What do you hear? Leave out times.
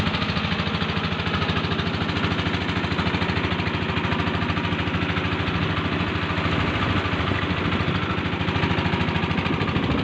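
Small inboard boat engine running steadily under way, with water rushing and splashing along the hull.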